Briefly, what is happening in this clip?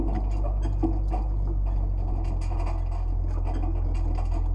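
A vehicle's engine running steadily while it drives slowly over a rough dirt track, with its metal frame rattling and clanking over the bumps.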